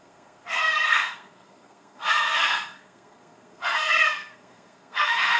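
Parrot giving four loud, harsh squawks, each under a second long, about a second and a half apart.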